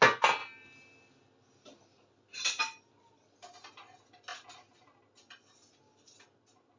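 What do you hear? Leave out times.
Metal cookware clattering: a pot lid and frying pan knocked and set down.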